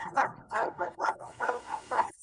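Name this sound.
animal calls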